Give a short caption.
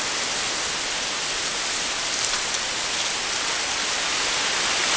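Wind rushing through a dense stand of reeds: a steady rustling hiss that swells in gusts a few times.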